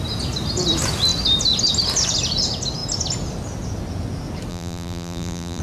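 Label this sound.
bird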